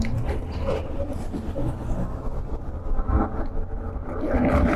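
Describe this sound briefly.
Wind buffeting the microphone and tyre rumble from an e-bike riding along a paved path, with car traffic passing on the road alongside. Occasional short knocks come from the bike rolling over bumps.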